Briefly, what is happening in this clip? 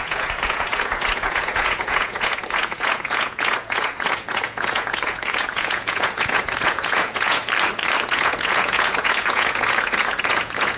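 Studio audience applauding.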